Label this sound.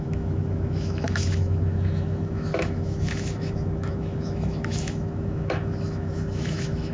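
hum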